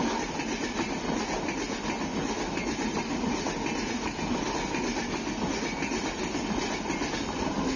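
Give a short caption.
Indian Railways express passenger coaches passing close by at speed: a loud, steady rumble with the wheels clattering over the rail joints.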